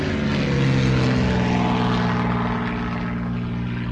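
Propeller aircraft engine droning steadily. Its pitch sinks a little over the first second, then holds.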